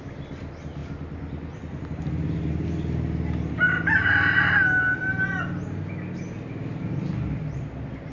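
A rooster crowing once about halfway through: a single drawn-out call of about two seconds that holds its pitch and drops at the end. A low steady rumble runs underneath.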